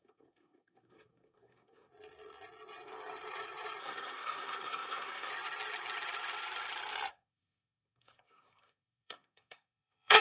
Plate Plastic Ceramic Dropped On Floor Pack
Breaking, Breaking-Glass, Broken, Ceramic, Cleaning, Clink, Clinking, Crack, Cracking, Crash, Cutlery, Ding, Dinner, Dong, Foley, Fork, Glass-Jar, Hit, Jar, Kitchen, Knock, Metal, Plastic, Plate, Shatter, Shattering, Table